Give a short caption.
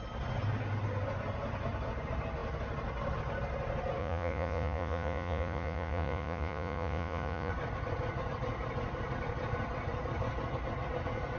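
Mercury Pro Max 300X outboard, a 2003 two-stroke V6, cold-started without choke.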